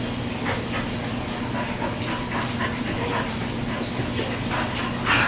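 Two dogs, a German Shepherd/Chow mix and a young American Bulldog mix, play-fighting, with short, scattered dog noises; the loudest comes near the end.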